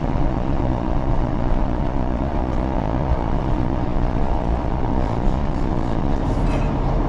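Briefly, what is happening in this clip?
Inside a Class 156 Super Sprinter diesel multiple unit under way: its underfloor Cummins diesel engine and the wheels on the rails make a steady running noise.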